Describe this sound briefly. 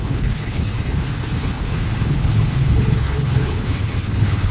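Water pouring in a steady stream from the spout of an instant electric geyser, a steady hiss.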